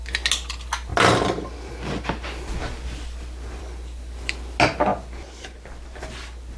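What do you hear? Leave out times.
Kitchen utensils clattering on a wooden cutting board while a pizza is cut with a rolling pizza cutter and a long kitchen knife.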